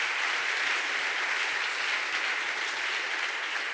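Audience applauding, a steady dense clapping that slowly eases off.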